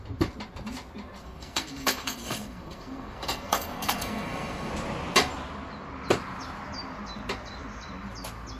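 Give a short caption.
Irregular knocks and clicks as a homemade Thien baffle separator top is lifted and set onto a steel oil drum and fitted in place.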